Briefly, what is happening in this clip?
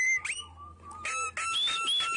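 Javan myna (jalak kebo) singing loudly: a held whistle broken by rapid clicks, a brief pause.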